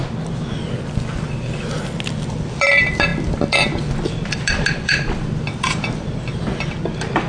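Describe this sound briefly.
Dishes and utensils clinking and knocking as food is handled: a run of sharp clinks.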